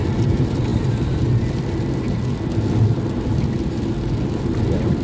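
Steady low road and engine noise inside a car's cabin moving along a rain-wet freeway.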